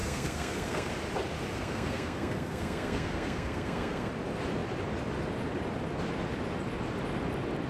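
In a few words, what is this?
subway train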